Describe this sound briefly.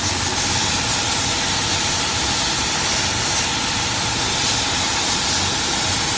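CO2 laser fabric cutting machine running: a steady hum with several whining tones under a hiss of air.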